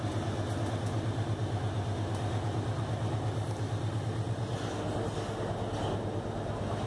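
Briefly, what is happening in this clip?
Diesel locomotives of a freight train passing close by, engines running with a low, pulsing drone.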